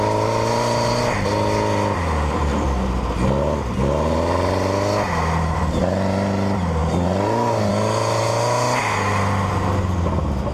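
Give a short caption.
Subaru EJ207 2.0-litre turbocharged flat-four engine driving a sand rail, revving up and falling back over and over as the throttle is worked.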